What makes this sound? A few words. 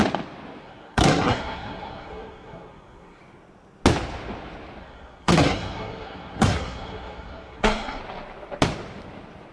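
fireworks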